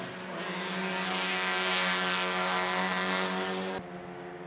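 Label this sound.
race car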